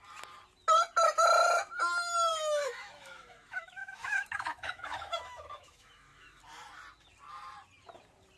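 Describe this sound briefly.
Chickens clucking.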